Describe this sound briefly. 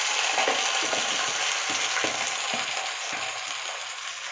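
Yogurt-marinated chicken sizzling as it hits hot oil in a kadai.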